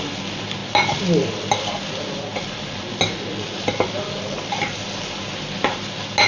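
Hot clay pot of ginger-and-scallion squab sizzling steadily, with a metal spoon clinking against the pot several times, sharpest about a second in and near the end.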